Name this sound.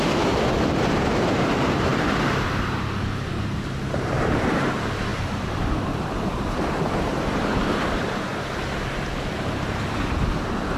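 ocean waves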